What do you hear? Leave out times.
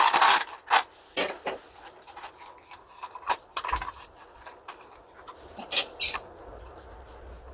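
Hand work on plastic PVC pipe.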